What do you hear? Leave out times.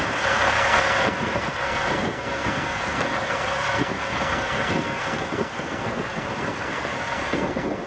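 Caterpillar 3406 14.6-litre inline-six diesel in a 1996 Peterbilt 379 semi tractor idling steadily, with a steady whine over the engine's run.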